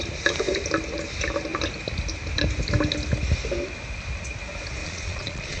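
Water dripping from a hanging gravity water filter into a plastic bottle partly filled with liquid, irregular small plinks. The drips come quickly for about four seconds, then more sparsely.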